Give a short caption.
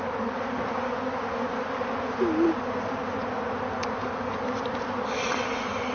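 Honeybees buzzing steadily around an opened, dead hive; the beekeeper takes them for robber bees from other colonies carrying off the last of its honey.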